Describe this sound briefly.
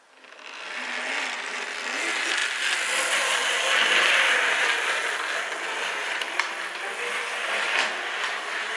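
O scale model tram running on its track: the electric motor and gears whirring and the metal wheels rolling on the rails.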